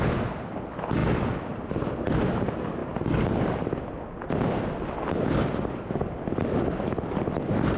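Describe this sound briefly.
New Year's Eve fireworks and firecrackers going off in a continuous barrage: frequent sharp bangs over an unbroken crackle, with no pause.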